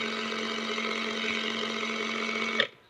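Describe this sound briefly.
Small motor of a mini foldable washing machine turning the impeller in its empty tub.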